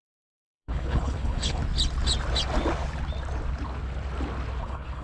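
A moment of silence, then shoreline ambience: wind rumbling on the microphone and sea water moving against rocks, with about four quick, sharp ticks shortly after it starts.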